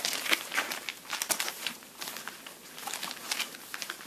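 Stiff Aida cross-stitch fabric rustling and crinkling in irregular bursts as it is handled, unfolded and held up.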